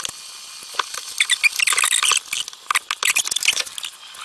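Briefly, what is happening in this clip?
Sped-up clinking and clattering of steel tools and transmission parts as a bearing puller is fitted to a gearbox shaft: a fast run of metal taps, scrapes and clicks, thin and high with little low end.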